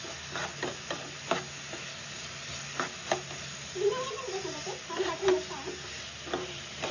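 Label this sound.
frying pan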